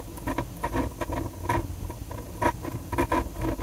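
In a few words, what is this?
dip pen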